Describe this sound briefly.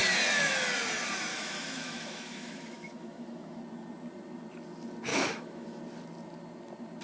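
A CNC router's spindle spinning down after carving.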